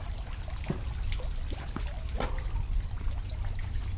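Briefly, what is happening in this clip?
Tennis balls struck with a Yonex VCORE Tour G racket on groundstrokes.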